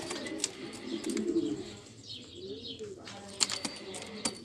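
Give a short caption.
Syrian domestic pigeons cooing over and over in low rising-and-falling phrases, with short clicks among them.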